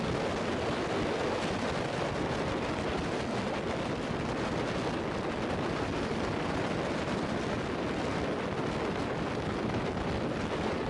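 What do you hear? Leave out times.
Steady wind rush on the microphone, with road and tyre noise from a car driving along at speed, picked up from outside the car's body.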